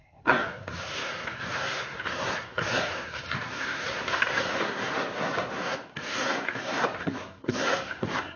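A hand rubbing and scooping a crumbly rice flour mixture in a plastic basin: a gritty rustling scrape with small crackles. It starts just under half a second in and breaks off briefly shortly before the end.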